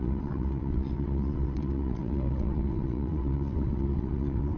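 Steady, loud rumble of a Boeing 737-800's CFM56 engines and airflow, heard from inside the passenger cabin, with a faint steady tone above it and a few light cabin clicks.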